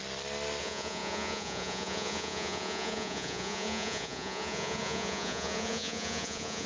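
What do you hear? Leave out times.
Poulan Pro PP428S string trimmer's two-stroke engine revving up from idle and running at high throttle as its line cuts dry grass and weeds.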